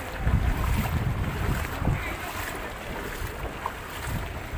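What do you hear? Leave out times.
Wind buffeting the microphone in uneven gusts, over a steady wash of floodwater running across the road.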